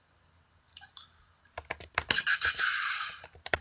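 Computer keyboard typing: a quick, irregular run of key clicks starting about halfway in, with a brief hiss among them.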